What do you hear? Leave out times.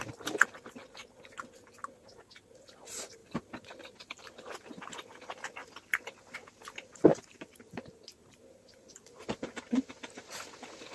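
Chewing and biting into sushi rolls close to the microphone.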